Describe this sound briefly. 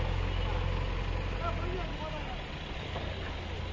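JCB backhoe loader's diesel engine running as the machine pushes and spreads gravel, the engine note swelling and easing several times as it works. People talk in the background.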